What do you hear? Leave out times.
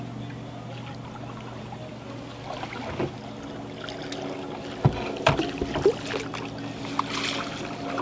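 Scattered knocks and clatter aboard a small fishing skiff, over a faint steady hum, as a hooked fish is worked to the landing net.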